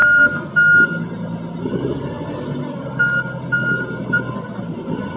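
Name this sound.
reversing alarm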